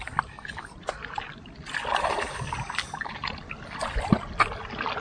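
A short, blunt knife clicking and scraping against a Pacific oyster's shell as the oyster is prised open by hand.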